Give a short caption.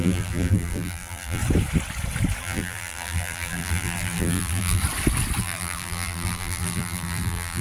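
Shallow stream trickling and splashing over rocks, a steady rush of water. Irregular gusts of wind rumble on the microphone over it, louder than the water.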